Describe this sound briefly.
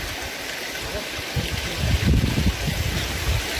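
Shallow stream of hot-spring water running steadily over mud and stones in snow.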